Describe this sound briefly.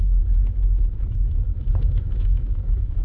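Wind buffeting a bike-mounted camera's microphone while riding a bicycle on a gravel lane: a loud, steady low rumble, with faint scattered ticks of gravel under the tyres.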